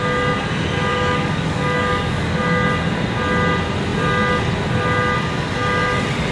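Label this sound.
traffic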